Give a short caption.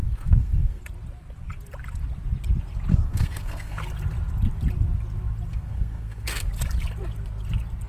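Hands sloshing and splashing in shallow muddy water while groping for fish, with irregular splashes and drips.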